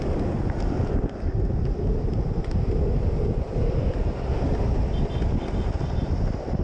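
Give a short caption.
Loud, steady wind rush on the microphone over the rolling noise of longboard wheels on a concrete road during a fast downhill run.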